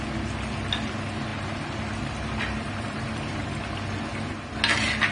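Fish curry simmering in an earthen chatti, a steady low bubbling, with a few soft taps as pieces of mackerel are set into the gravy. A brief louder clatter about four and a half seconds in as a spoon goes into the pot.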